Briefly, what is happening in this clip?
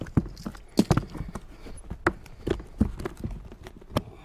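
A bass flopping on the carpeted deck of an aluminum jon boat.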